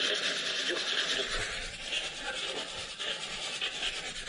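Steady rasping static hiss, rapidly chopped, from a ghost-box (spirit box) app on a phone sweeping through noise.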